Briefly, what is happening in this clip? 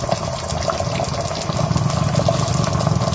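Thick chicken nihari gravy simmering in a pan, bubbling steadily with many small pops.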